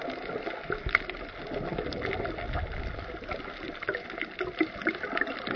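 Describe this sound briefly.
Underwater sound picked up by a GoPro in its waterproof housing while snorkelling over a reef.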